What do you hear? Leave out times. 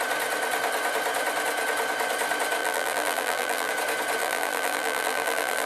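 Sewing machine stitching a seam, running steadily.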